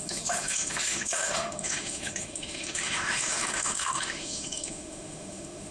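Whey being poured into a stainless steel bowl, faint: a few sharp splashes in the first second and a half, then a steadier pouring that swells and tails off about five seconds in.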